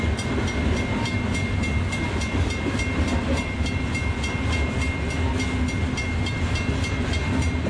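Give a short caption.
Freight train of covered hopper cars rolling past at a grade crossing, wheels rumbling and clicking over the rails, while the crossing's WRRS mechanical bell rings steadily with rapid, even strikes.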